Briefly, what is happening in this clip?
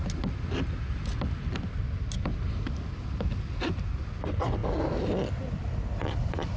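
Knife slicing cooked octopus on a chopping board.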